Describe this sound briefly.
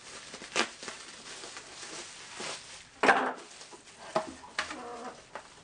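Bubble wrap crinkling and a cardboard sheet rustling and scraping as they are handled and pulled off a box, in irregular bursts with a few sharper crackles.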